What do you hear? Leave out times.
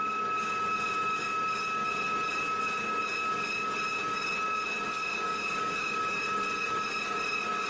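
Steady industrial machinery noise: a constant high-pitched whine over an even hiss and rumble, with no knocks or changes.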